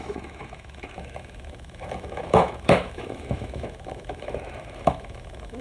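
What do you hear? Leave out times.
Action figure packaging being handled and opened by hand.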